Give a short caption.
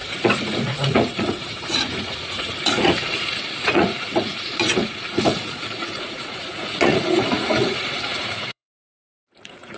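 Fried chicken pieces stirred in a sizzling wok of capsicum and onion masala: a steady sizzle with repeated scrapes and clacks of the spatula against the pan.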